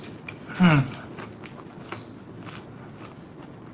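Close-up chewing of a mouthful of burrito stuffed with Blue Heat Takis, the rolled chips giving small crisp crunches throughout. About a second in comes a brief vocal sound that falls quickly in pitch, the loudest sound here.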